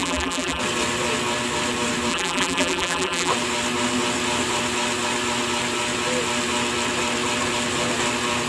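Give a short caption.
Steady mechanical hum of a running motor, with several steady tones held throughout.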